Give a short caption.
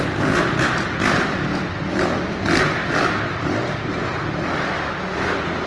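Motocross dirt bikes revving on the track, their engines rising and falling as they ride, with one bike swelling louder every so often.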